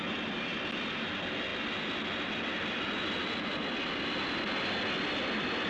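Twin Rolls-Royce Avon jet engines of a de Havilland Sea Vixen running steadily as the fighter taxis on the carrier deck with its wings folding.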